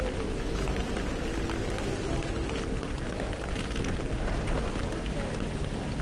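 Steady rain falling on wet pavement, with scattered sharp drops tapping close by.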